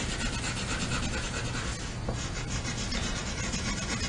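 Watercolor crayon scribbling back and forth on thin computer paper, a steady scratchy rubbing made of rapid, even strokes.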